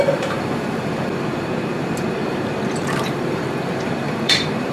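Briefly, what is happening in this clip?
Seasoning poured from a glass bottle into dashi in an aluminium saucepan: a brief trickle of liquid into the pan.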